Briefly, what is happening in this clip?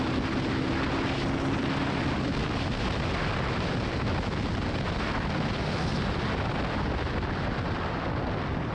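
Benelli TNT 25's single-cylinder engine running steadily while riding, mixed with heavy wind rush on the microphone.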